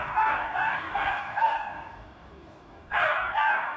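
Small brown mixed-breed puppy yipping: a quick run of about five high-pitched yips, then two more after a short pause.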